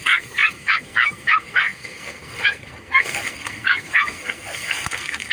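Puppy crying in a fast series of short, high-pitched yelps, about three a second, with brief breaks near the middle.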